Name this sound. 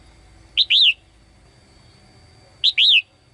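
bulbul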